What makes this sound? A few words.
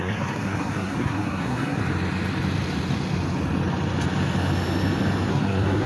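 diesel engine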